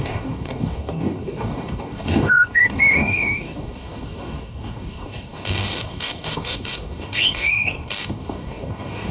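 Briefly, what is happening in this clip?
Short wavering whistles rising in pitch, with a sharp knock at the first one.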